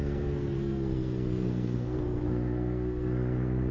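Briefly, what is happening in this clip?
Yamaha MT-15's single-cylinder engine running steadily at speed under wind rush.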